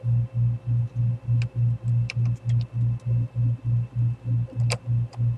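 A low hum pulsing about five times a second runs throughout and is the loudest sound. Over it come a few faint clicks and taps of a small screwdriver on the screws of a laptop screen's metal bracket, with a brief rustle near the end.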